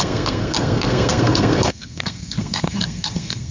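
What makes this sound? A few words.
horse hooves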